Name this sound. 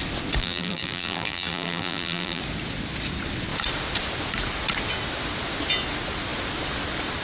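clicks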